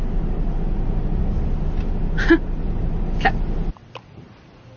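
Steady low rumble inside a parked car with the engine idling, with two short sharp sounds about two and a half and three and a half seconds in. About four seconds in it cuts off abruptly to quiet room tone.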